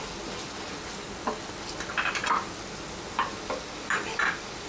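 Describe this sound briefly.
Wooden spatula stirring and scraping chopped peppers, onion and green chilli around a frying pan in an irregular series of short scrapes, over a faint sizzle of the vegetables frying in sauce.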